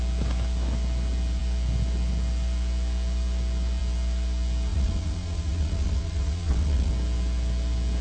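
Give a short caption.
Steady low electrical mains hum over faint room noise.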